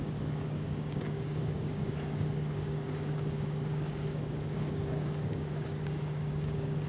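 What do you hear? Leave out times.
Steady drone of ships' diesel engines, with two steady humming tones that do not change, and wind on the microphone.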